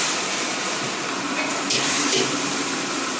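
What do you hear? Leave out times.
Restaurant kitchen cooking: metal utensils and pans clink a few times.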